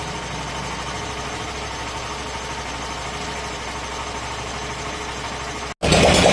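Hero Glamour Xtech motorcycle's 125 cc single-cylinder engine idling steadily. It cuts off abruptly about five and a half seconds in, and a man starts speaking.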